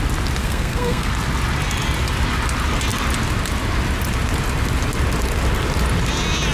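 Steady rain falling on the forest floor and dead leaves, a continuous hiss with scattered sharp drop ticks.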